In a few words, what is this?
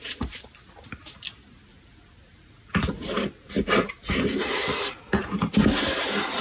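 stencil sheet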